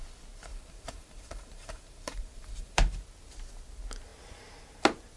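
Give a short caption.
Cardboard football trading cards being flicked through by hand one at a time, each card slid off the stack with a sharp click or snap at irregular intervals.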